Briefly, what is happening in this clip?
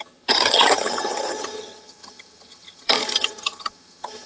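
Knocks and clatter of wooden boards being handled at a miter saw.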